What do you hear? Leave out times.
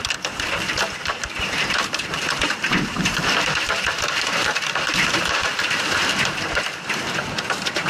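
Hailstorm.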